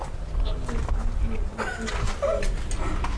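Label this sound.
animal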